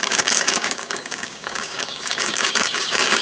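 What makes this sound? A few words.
plastic bag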